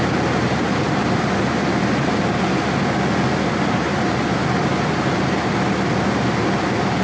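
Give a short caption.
Steady drone of a Cessna 172's piston engine and propeller heard inside the cabin, on final approach.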